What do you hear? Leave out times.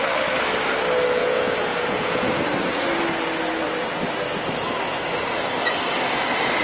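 Classic cars driving slowly past one after another, their engines running steadily, with crowd chatter underneath.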